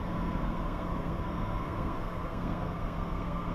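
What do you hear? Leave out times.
Bristell light aircraft's engine and propeller droning steadily, heard inside the cockpit.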